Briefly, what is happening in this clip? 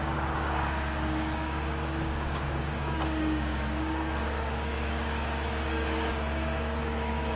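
Caterpillar 310 mini excavator's diesel engine running at a steady speed while the hydraulics swing and lower the bucket, with a rising hiss as the arm moves.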